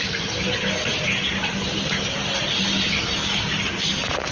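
Crickets trilling steadily on one high note. A few sharp clicks about once a second, then louder short strikes near the end as a small flame is lit by hand.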